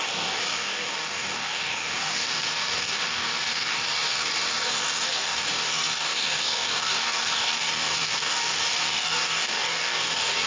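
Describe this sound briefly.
Farm tractor's diesel engine running hard under load as it drags a pulling sled down the track, holding a steady pitch and growing louder as it comes closer.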